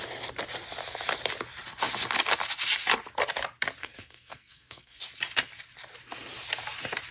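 Paper rustling as the pages and tucked-in paper inserts of a handmade journal are handled, pulled out and turned: a faint, irregular run of soft scrapes and small clicks.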